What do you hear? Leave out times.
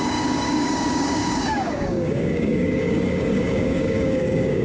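Brushless motors and propellers of a 6S Nazgul FPV quadcopter whining steadily, over a rushing noise.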